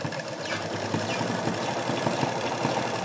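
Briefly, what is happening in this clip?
Black household sewing machine running.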